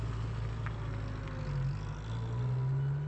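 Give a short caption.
Vehicle engine running under way, with road noise. The engine's pitch climbs and levels off several times as it accelerates through the gears.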